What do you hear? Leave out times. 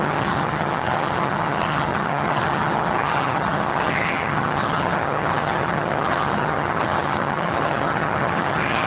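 A few crow caws over a steady outdoor background hiss.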